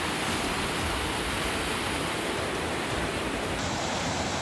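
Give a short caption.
Rushing floodwater.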